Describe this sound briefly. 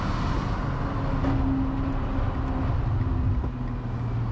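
Ferrari 812 GTS's naturally aspirated V12 through a Novitec exhaust, heard from the cabin: running at steady revs.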